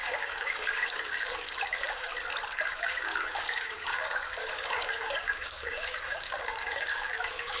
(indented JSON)
{
  "title": "Chambery, France - Train tunnel",
  "date": "2017-06-05 12:30:00",
  "description": "Into an underground mine train tunnel, water is quietly flowing.",
  "latitude": "45.56",
  "longitude": "5.90",
  "altitude": "291",
  "timezone": "Europe/Paris"
}